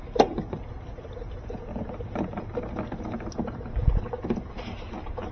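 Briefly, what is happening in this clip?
Scattered clicks and knocks of a screwdriver and hands working the washer's plastic top and control console as it is unfastened and lifted open, over a steady low rumble.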